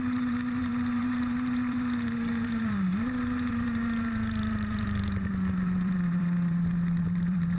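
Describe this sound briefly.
Vehicle engine heard from onboard at racing speed, a steady high drone whose pitch follows the speed.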